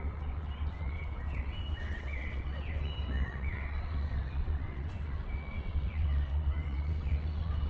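Outdoor ambience: scattered small bird chirps over a steady low rumble.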